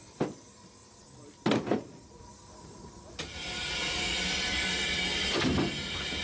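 Firewood logs knocking against the steel of a 1935 Orenstein & Koppel 0-4-0 steam locomotive's cab as the fire is stoked, with a few sharp clunks in pairs. About three seconds in, a steady hiss from the locomotive sets in and holds.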